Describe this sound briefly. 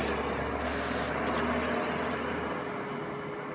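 Ambulance engine running and moving off amid street traffic.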